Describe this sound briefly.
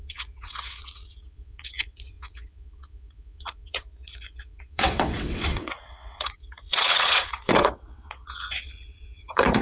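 Hands stretching, pressing and squeezing glossy slime, making short, intermittent sticky crackling sounds with quiet gaps between them.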